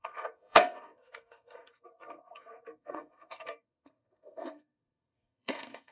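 Hand screwdriver clicking and scraping against the sheet-metal side panel of an Epilog Fusion Edge laser cutter as the panel screws are backed out, with one sharp clack about half a second in. Near the end, a short metallic clatter as the loosened panel comes off.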